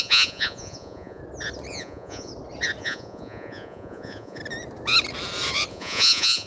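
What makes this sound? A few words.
parrot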